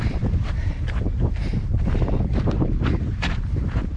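Wind buffeting the microphone of a hand-held action camera as a walker moves along a dirt track, with a low rumble throughout. Footsteps on the track come through as scuffs about two or three times a second.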